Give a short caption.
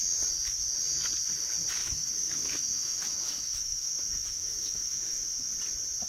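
Chorus of crickets or similar insects: a steady, unbroken high-pitched trill, with scattered light clicks and knocks over it.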